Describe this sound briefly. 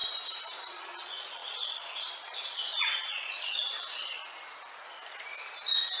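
Birds singing.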